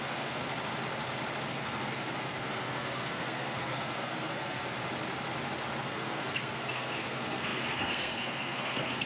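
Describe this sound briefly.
A John Deere excavator's diesel engine runs steadily at a demolition site.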